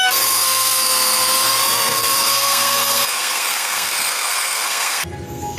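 Woodworking power tool running with a steady high whine over a hiss of cutting noise; the sound changes abruptly twice and drops quieter near the end.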